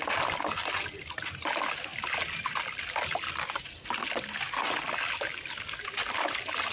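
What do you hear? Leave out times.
A dry, dusty lump crumbled and squeezed by hand in a tub of water: gritty crackling and crumbling with sloshing and splashing water.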